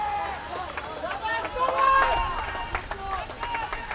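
Footballers' voices shouting and calling to each other on the pitch, several overlapping, loudest about halfway through, with a few sharp knocks among them.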